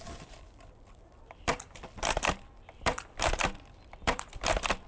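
Cyma M870 spring-powered airsoft shotgun being pumped and fired over and over: a string of sharp clacks, many in close pairs, starting under two seconds in.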